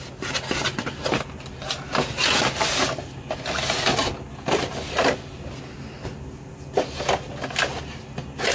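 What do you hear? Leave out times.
Cardboard box and clear plastic blister tray being handled: irregular crinkling and rustling with sharp plastic clicks.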